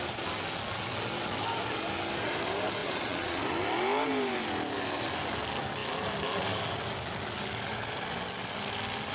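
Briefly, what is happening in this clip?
Demolition derby cars' engines revving and running together, their pitch swinging up and down as they ram each other.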